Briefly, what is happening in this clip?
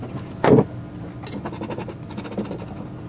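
Small clicks and taps of wires being handled and fitted into a stepper driver's screw terminals.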